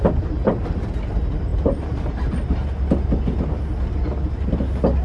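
Safari ride vehicle driving: a steady low engine and road rumble, with scattered short knocks and creaks from the vehicle as it rolls along.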